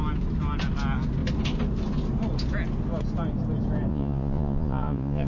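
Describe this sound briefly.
Interior drone of a Morris Minor's small four-cylinder engine and road noise inside the cabin while driving, heard under a man's talking.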